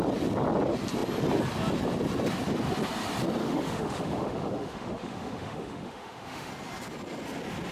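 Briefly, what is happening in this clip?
Road traffic passing close by, a steady stream of cars and buses going past.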